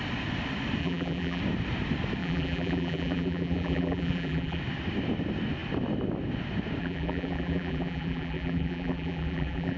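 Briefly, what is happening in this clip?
Slovak Railways Class 750 diesel locomotive pulling away with a passenger train, its engine working steadily along with the coaches running over the rails.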